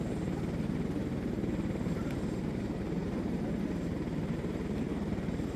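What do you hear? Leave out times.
Tour helicopter in flight, a steady unchanging drone of engine and rotor noise.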